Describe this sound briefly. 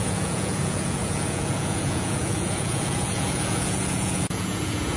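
200 kW Cummins natural gas generator set running steadily at its governed speed of about 1,800 rpm, the speed for 60 Hz output, with an even low engine hum.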